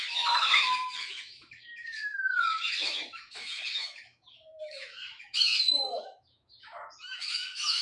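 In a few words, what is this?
parrot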